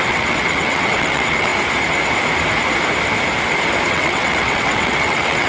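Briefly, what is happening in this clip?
Steady rain, a continuous even hiss that does not rise or fall, with a faint steady high-pitched tone running through it.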